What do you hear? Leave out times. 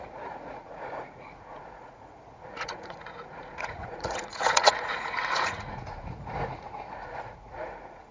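Brush and branches rustling, scraping and snapping as a person pushes through dense undergrowth.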